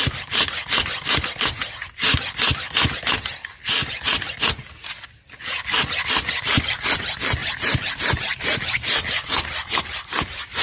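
Hand-operated bicycle tyre pump worked in quick, even strokes, about three a second, each stroke a puff of air through its hose blowing dust out of holes drilled in the base of a brick wall. The pumping breaks off briefly a few times in the middle.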